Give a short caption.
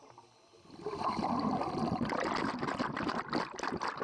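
Scuba regulator exhaust underwater.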